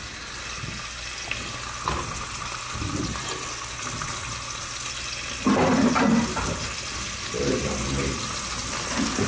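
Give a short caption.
Mangrove snapper fillets frying in hot avocado oil in a pan: a steady sizzle, with a few short knocks or scrapes of handling in the pan.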